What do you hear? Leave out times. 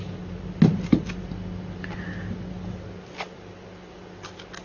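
Hand-held rubber brayer rolled back and forth through wet acrylic paint on a craft-foam sheet, with a tacky rolling sound, a quick run of small clicks and several sharp knocks from the roller and tools being set down on the tabletop.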